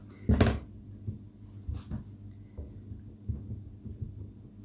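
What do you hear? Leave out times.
Hands folding soft, sticky stollen dough over on a silicone baking mat and pressing it down, with a plastic dough scraper.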